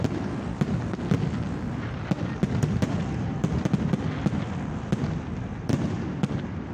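Fireworks display: aerial shells bursting, with many sharp bangs in quick, irregular succession over a continuous din of further bursts.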